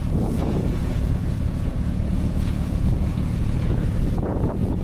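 Off-road vehicle engines idling with a steady low drone, with wind noise on the microphone.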